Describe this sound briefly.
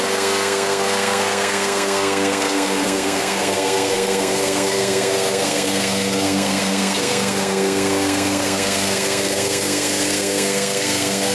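Honda HR194 push mower's engine running steadily under load as it mows grass cut as low as possible, a constant engine drone.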